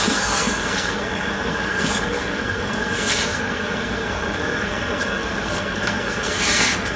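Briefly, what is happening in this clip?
Palms pressing and rubbing across a glued-on wooden cabinet end panel, making five short brushing hisses.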